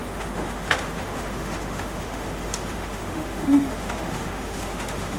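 Pages of a Bible being turned: a few soft clicks over the steady hiss of a headset microphone, and a brief low hum about three and a half seconds in.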